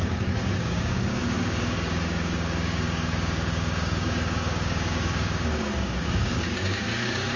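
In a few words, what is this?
car engine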